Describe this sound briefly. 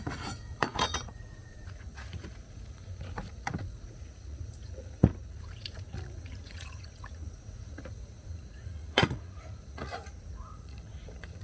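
Hands preparing fish: sharp knocks of a knife on a wooden cutting board, water sloshing and splashing in a plastic bowl, and water being poured, with occasional clinks of handling.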